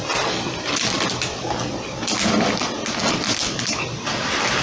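Close-up chewing of a mouthful of toasted buffalo chicken sandwich, with scattered soft crackles and crinkles of crust and paper wrapper.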